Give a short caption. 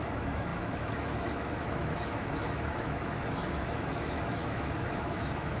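Steady mechanical drone of dairy-barn machinery: ventilation fans and an electric rotating cow brush running, with faint short high chirps scattered throughout.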